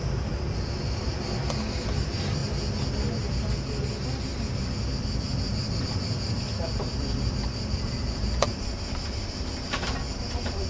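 A steady, high-pitched insect chorus, with a sharp click about eight and a half seconds in and a softer one about a second and a half later.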